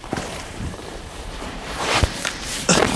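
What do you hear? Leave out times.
Snow crunching and scraping close to the microphone.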